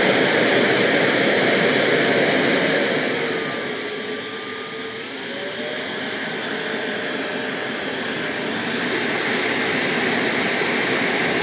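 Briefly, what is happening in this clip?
EGO Power+ 3200 PSI cordless electric pressure washer running in turbo mode, its high-pressure jet hissing steadily against a tractor tyre.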